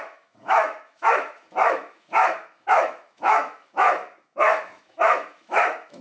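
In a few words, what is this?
dog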